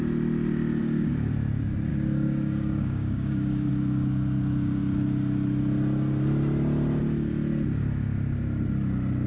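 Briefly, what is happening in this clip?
Ducati Hypermotard 950 SP's V-twin engine pulling the bike along, its pitch climbing and dropping back several times as the rider accelerates and eases off.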